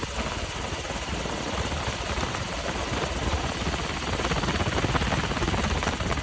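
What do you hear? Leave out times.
UH-60 Black Hawk helicopter, its rotor and turbine engines heard at close range from inside the cabin as it hovers low.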